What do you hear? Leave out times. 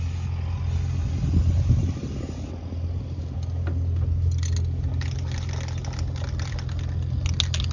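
Aerosol spray paint cans hissing in short bursts, with scraping and handling noise, over a steady low rumble.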